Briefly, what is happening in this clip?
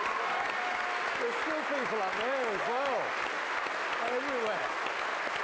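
Sustained applause from a large theatre audience, dense and steady throughout.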